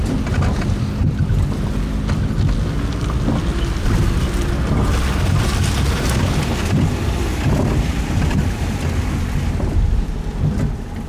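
Road noise heard from inside a moving car's cabin: a steady low rumble with frequent short thumps.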